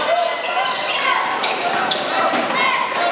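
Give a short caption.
Basketball game sound in a large gym: indistinct crowd and bench voices echoing, with a basketball bouncing on the hardwood floor and scattered short knocks and squeaks from play.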